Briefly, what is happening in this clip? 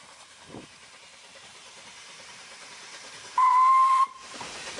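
Narrow-gauge steam train approaching and growing louder.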